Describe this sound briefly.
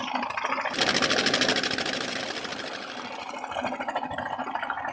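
Engine of a pontoon sand-suction machine running steadily with an even pulsing hum, while a wet sand-and-water slurry gushes from its discharge pipe into a steel dump-truck bed.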